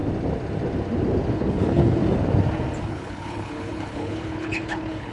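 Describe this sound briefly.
Skid-steer loader's engine running with its hydraulic attachment at work, a rough noise easing into a steady hum.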